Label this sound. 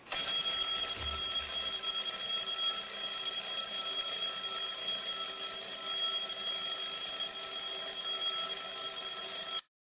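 alarm clock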